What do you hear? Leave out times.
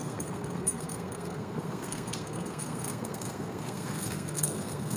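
Metal tags on a collie-terrier mix's collar jingling in scattered, irregular clinks as the dog chews and tugs a plush toy.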